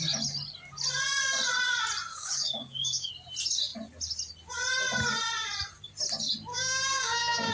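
An animal calling three times, each a drawn-out, wavering cry about a second long, at roughly one and a half, four and a half and seven seconds in.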